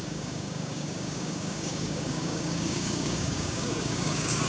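Steady rumbling background noise with no distinct events, growing a little louder toward the end.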